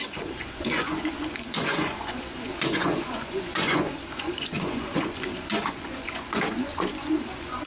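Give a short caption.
Metal spoon stirring thick duck kaldereta sauce in a metal wok.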